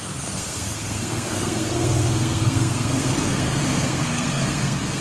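A motor vehicle's engine passing by, its low hum swelling about two seconds in and then easing off.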